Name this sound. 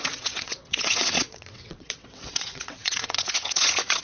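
card pack wrapper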